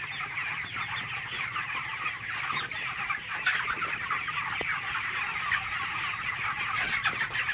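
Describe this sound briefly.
A large flock of 28-day-old broiler chickens calling all at once: a steady chatter of many overlapping short, high calls.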